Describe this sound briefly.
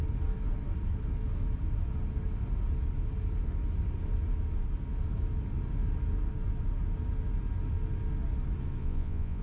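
Cabin noise of an Airbus A350-900 taxiing with its Rolls-Royce Trent XWB engines at idle: a steady low rumble with a steady whine. Faint ticks now and then.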